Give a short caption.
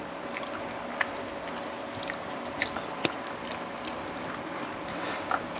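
Close-up eating sounds of two people eating pork leg in sauce with their hands: chewing and many short, wet, sticky clicks scattered throughout.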